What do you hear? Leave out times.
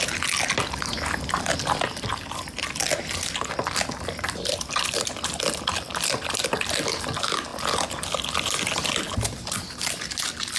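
A dog chewing raw meat and bone close up.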